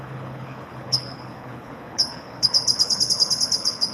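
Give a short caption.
California towhee calling.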